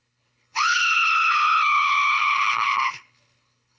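A child's long, high-pitched scream, starting about three-quarters of a second in and lasting about two and a half seconds, its pitch sliding slowly down.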